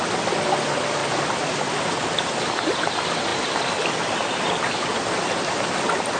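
Aquarium water running in a steady trickle with a fine splashing hiss.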